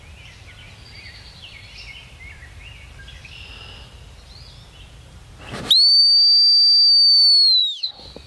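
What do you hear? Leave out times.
Dog training whistle.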